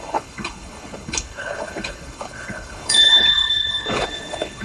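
Soft scattered clicks and rustles of a plastic hairbrush being drawn through a long, wavy human-hair wig. About three seconds in, a single bright chime sounds and rings out for nearly two seconds.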